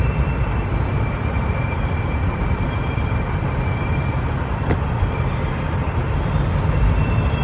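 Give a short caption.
Diesel locomotive running as it pulls a string of tank cars away, its low engine rumble slowly fading, with faint high wheel squeals from the curve.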